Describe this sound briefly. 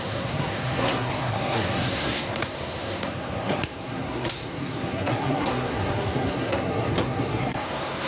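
Automated phone-assembly machinery, likely polishing and handling equipment: a steady hiss and hum broken by many sharp mechanical clicks.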